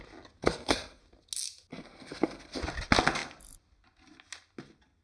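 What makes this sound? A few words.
plastic bag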